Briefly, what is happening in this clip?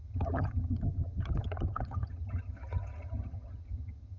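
Underwater sound of a pike striking a dead-bait rig.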